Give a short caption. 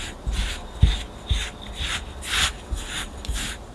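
Silicone spatula mixing chocolate cookie dough in a glass bowl.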